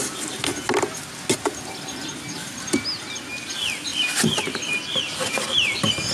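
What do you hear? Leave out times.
Cardboard being cut and worked by hand: scattered scrapes and sharp cracks.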